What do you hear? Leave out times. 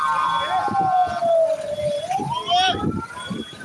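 Vehicle siren wailing.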